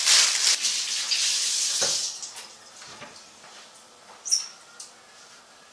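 Plastic oven-roasting bag crinkling and rustling as beef is pushed into it, for about two and a half seconds. Then it goes much quieter, with a single knock and a brief high squeak.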